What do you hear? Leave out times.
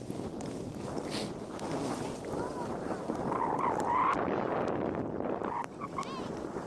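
Skis sliding and scraping over packed snow.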